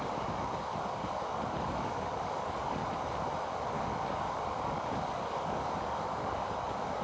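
Mutiara Selatan passenger train running through a tunnel: a steady, loud rumble of wheels on the rails, echoing off the tunnel walls.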